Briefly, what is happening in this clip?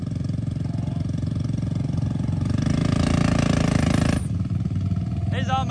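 ATV engine running at high revs as its tyres spin in deep mud, the machine stuck.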